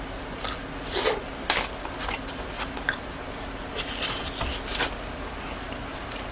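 Soft chewing and mouth noises of a person eating French fries, a handful of short, quiet sounds spread through.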